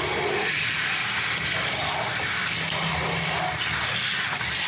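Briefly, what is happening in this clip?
Handheld shower spray running steadily, the water splashing onto a wet dog's coat and into a plastic basin in a bathtub.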